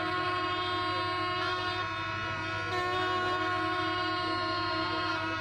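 A group of kombu, Kerala's long C-shaped brass horns, blown together in long held notes, with fresh blasts about a second and a half and two and a half seconds in.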